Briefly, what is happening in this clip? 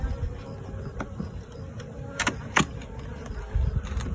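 Honeybees buzzing steadily in an open barrel top-bar hive.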